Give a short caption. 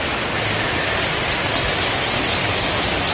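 Clear stream water flowing steadily over a log across the streambed, a continuous rushing hiss.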